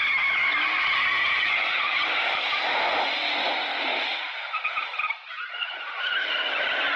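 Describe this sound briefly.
Pickup truck doing donuts: its rear tires squeal and skid continuously on asphalt.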